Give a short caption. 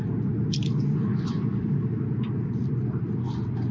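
Wind buffeting the microphone: a steady low rumble, with scattered light clicks and rustles on top.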